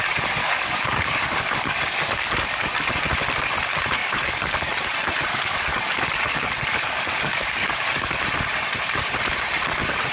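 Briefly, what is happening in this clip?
Express passenger train running at speed, heard from inside the coach: a steady rushing clatter of wheels on the rails.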